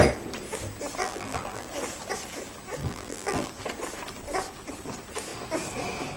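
A litter of two-week-old Welsh springer spaniel puppies nursing: many small irregular sucking and smacking clicks, with a short high squeak now and then.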